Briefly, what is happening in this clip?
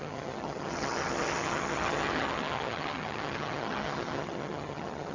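Sea waves washing onto a shore.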